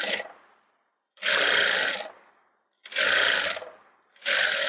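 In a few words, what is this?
sewing machine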